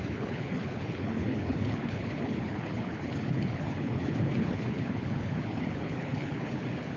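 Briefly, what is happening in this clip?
Steady heavy rain falling on wet pavement and rooftops, an even hiss of drops and splashing.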